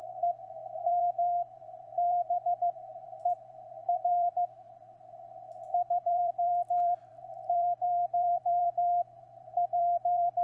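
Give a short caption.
Morse code (CW) from a strong amateur station on the 20-metre band, received on a software-defined radio with the CW peak filter still off.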